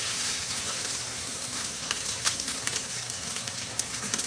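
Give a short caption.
Fried rice sizzling in a frying pan while a wooden spatula and a metal spoon stir and turn it, with scattered clicks and scrapes of the utensils against the pan.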